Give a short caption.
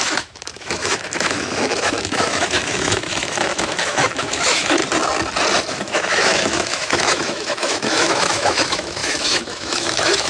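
Inflated latex modelling balloons being twisted and worked by hand into a fin: a dense, crackly run of latex rubbing and squeaking on latex and on the hands.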